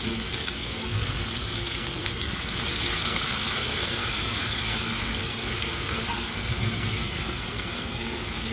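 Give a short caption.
Chicken and vegetables sizzling in a frying pan on a gas range.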